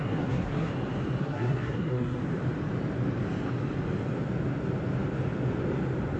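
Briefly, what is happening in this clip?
New York City Subway 4 train running at speed through a tunnel, heard from inside the car as a steady, loud rumble of wheels on rail and running gear.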